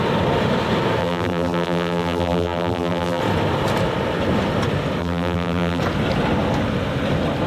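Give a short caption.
Toyota 4Runner's V6 and drivetrain running as the SUV crawls slowly backward out of a mud rut in reverse under crawl control. It is a steady, noisy drone that fades slightly as the truck moves away.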